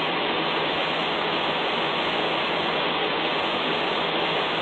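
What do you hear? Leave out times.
Steady, loud drone of running engines, with a low hum underneath.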